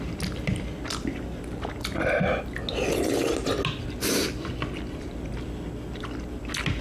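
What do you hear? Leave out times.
Close-miked eating sounds: chewing and slurping of ramen broth and kimchi, with a spoon and chopsticks clicking and knocking against a glass bowl.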